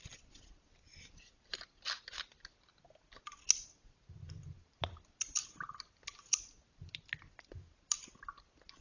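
Close-miked clicks and taps of a glass dropper bottle being handled: the dropper cap is worked off and on, and the glass pipette taps against the bottle neck and the plastic mixing bowl as essence is dropped in. A few soft low thumps come in among the clicks.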